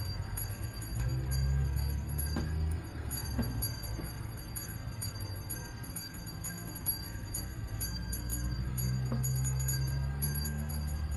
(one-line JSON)
{"title": "Clifton, Louisville, KY, USA - Ringing (Michael)", "date": "2013-11-19 16:00:00", "description": "A man (Michael) ringing a bell and talking to people at the entrance of a supermarket amid shopping carts and cars.\nRecorded on a Zoom H4n.", "latitude": "38.26", "longitude": "-85.70", "altitude": "142", "timezone": "America/Kentucky/Louisville"}